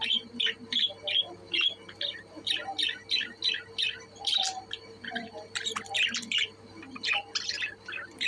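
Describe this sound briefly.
Budgerigars chirping.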